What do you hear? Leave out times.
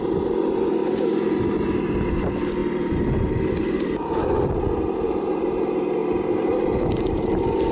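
Engine sound from a Sense Innovations ESS-One+ sound module in an RC scale Land Rover Defender D90 crawler, running steadily and shifting slightly in pitch a couple of times, with wind buffeting the microphone.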